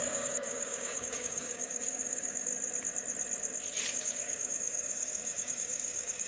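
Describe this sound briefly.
Crickets trilling: a steady, high, rapidly pulsing chirr.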